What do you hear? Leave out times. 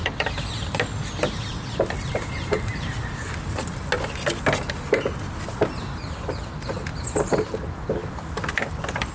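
Red deer stags' antlers knocking, clattering and scraping against a pile of dead branches, in irregular sharp clicks and knocks: the stags are rubbing their antlers on the wood to loosen them ahead of spring shedding.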